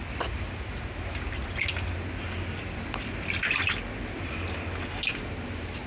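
Water dripping and splashing as a wet sponge is dipped into a shallow plastic tub of water and wiped over a baby monkey. There are a few single sharp drips and a quick cluster of splashes about three and a half seconds in, over a low steady hum.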